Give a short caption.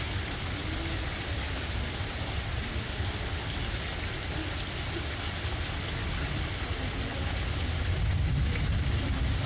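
Heavy rain pouring steadily in a thunderstorm.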